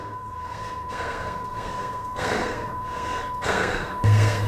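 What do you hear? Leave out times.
A young man hyperventilating in panic.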